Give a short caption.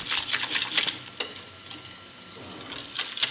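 Wire whisk beating crêpe batter in a glass bowl: quick, even strokes with the wires ticking against the glass, in several spells with short pauses between.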